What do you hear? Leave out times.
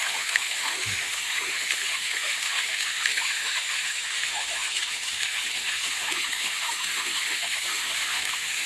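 Delaware River's East Branch flowing over a shallow, rocky riffle: a steady trickling rush of moving water.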